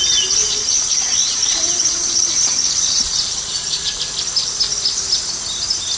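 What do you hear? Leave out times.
Outdoor bird chorus: many birds chirping and whistling over a steady, high, buzzing insect-like hum.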